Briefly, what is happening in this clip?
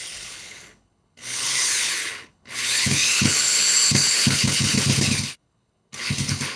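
Cordless drill driving Kreg pocket-hole screws into a 2x4 joint in five bursts of the trigger, its motor whine rising and falling in pitch as it speeds up and slows.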